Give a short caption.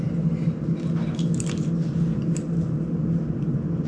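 A steady low hum runs throughout under scattered light clicks and taps of hands, tools and small parts being handled during soldering work on a small drone.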